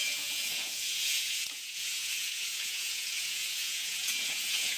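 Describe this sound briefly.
Chopped onion, capsicum and tomato sizzling in hot oil in a metal wok as they are stir-fried, with a spatula clinking against the pan now and then.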